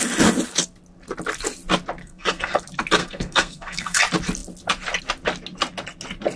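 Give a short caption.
A man eating naengmyeon noodles close to a microphone: wet chewing and lip smacks throughout.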